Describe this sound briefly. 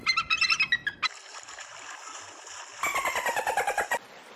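A string of short animal-call clips cut one after another.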